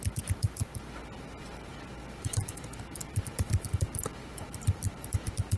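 Typing on a computer keyboard: a quick run of keystrokes, a pause of about a second and a half, then more keystrokes in uneven bursts.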